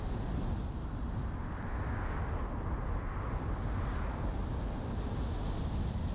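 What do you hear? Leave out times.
Steady road noise of a car driving: a continuous low rumble of engine and tyres on the road.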